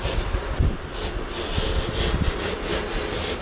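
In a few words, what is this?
cardboard cutting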